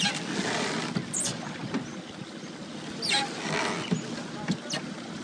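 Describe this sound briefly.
Wooden rowboat being rowed by hand.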